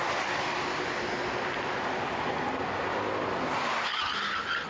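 Cars passing close by at freeway speed, a rush of tyre and engine noise. It swells about half a second in and again, louder, around four seconds in.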